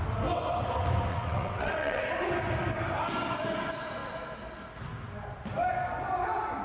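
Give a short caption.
Basketball bouncing on the wooden floor of a gym during a pickup game, with the players' voices in the large hall throughout.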